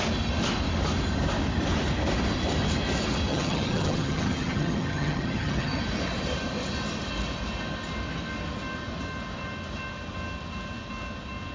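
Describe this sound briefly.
Slow freight train's tank cars and covered hoppers rolling past with the brakes applied on wet rail.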